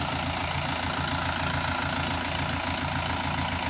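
Mahindra Yuvo Tech+ tractor's diesel engine running steadily while its rear wheels spin in loose dirt: the tractor is stuck, hitched to a trailer.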